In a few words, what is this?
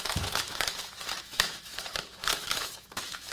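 plastic bag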